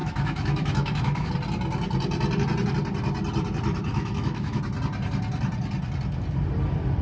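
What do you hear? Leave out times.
A truck engine running steadily, with a constant low rumble.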